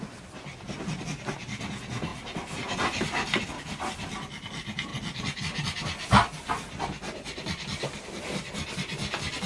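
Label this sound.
dog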